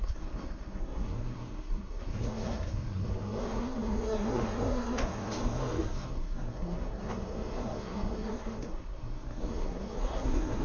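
BMW M3 race car's engine driven hard uphill, its pitch climbing and dropping again and again as the revs rise and fall. A few sharp clicks cut through about halfway.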